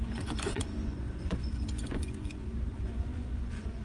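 Small hard-plastic LED crystal-tree ornaments clicking and clinking against each other as one is lifted out of a cardboard display box, a cluster of light clicks in the first second and a few single ones later, over a faint steady hum.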